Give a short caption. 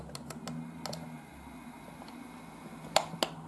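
Sharp plastic clicks of a Trix Mobile Station model-railway controller's buttons and speed knob being worked, about eight of them.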